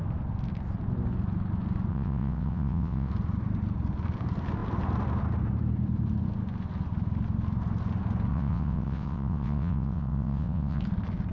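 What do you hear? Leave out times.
Outdoor car-meet ambience.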